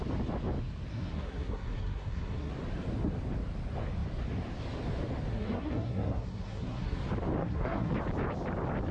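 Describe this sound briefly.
Ocean surf washing up onto a sandy beach, a continuous wash of breaking waves, with wind buffeting the microphone and a rumble that rises and falls unevenly.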